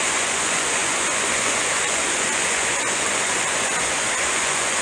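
Small mountain waterfall pouring down a rock face into a shallow plunge pool: a steady rush of falling water.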